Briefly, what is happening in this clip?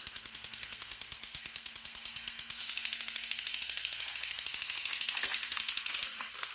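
Several battery-powered crawling soldier toys running at once: a fast, steady mechanical rattle from their small motors and toy gun effects.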